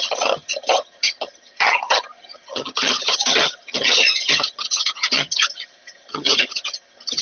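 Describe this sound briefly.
Kitchen knife slicing raw beef and knocking on a plastic cutting board in irregular strokes, with scraping and light clinks.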